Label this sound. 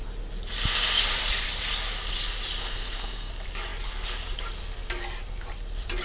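cooking pan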